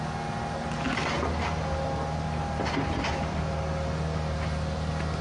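Tracked John Deere excavator's diesel engine running steadily while the bucket digs, with short scrapes and knocks about one second and two and a half seconds in.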